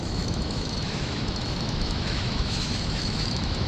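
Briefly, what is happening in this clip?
River water rushing below a dam's spillway in a steady wash of noise.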